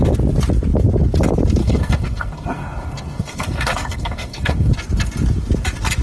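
Socket and extension clicking and knocking on the transmission pan bolts as the last of them are worked loose by hand, in irregular strokes over a low rumble.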